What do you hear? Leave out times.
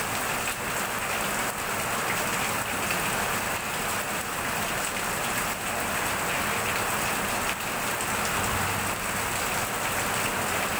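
Heavy downpour, a steady hiss of rain with water streaming off the edge of a corrugated roof and splashing on the ground below.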